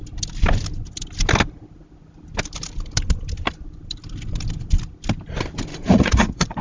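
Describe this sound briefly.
Irregular small clicks, taps and rattles of tools and small plastic and metal controller parts being handled on a repair bench, with a faint steady hum underneath.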